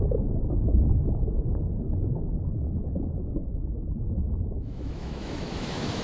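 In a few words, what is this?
wind and waves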